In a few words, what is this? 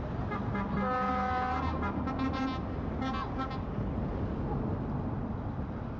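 air horn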